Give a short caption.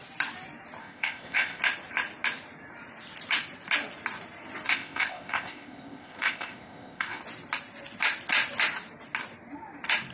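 Kitchen knife slicing shallots and garlic cloves on a wooden chopping board.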